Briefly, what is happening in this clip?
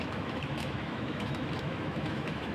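Foil sachet crinkling and crackling in the hands in short bursts, over a steady background rumble.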